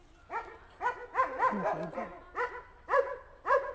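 A dog barking in a string of short barks, roughly two a second, starting about half a second in.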